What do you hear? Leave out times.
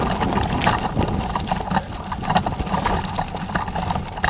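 Mountain bike ridden over gravel and grass tracks: the knobby tyres roll over the rough ground, picked up by a camera mounted right beside the front wheel, with a steady rush of noise and many small rattles and clicks from the bumps.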